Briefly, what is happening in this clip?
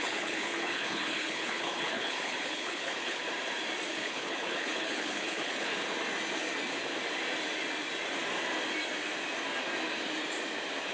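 Empty covered hopper cars of a freight grain train rolling past.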